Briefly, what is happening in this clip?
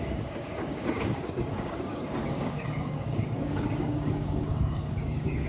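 Robot stretch wrapper driving around a pallet while wrapping it, its electric drive running over rough pavement.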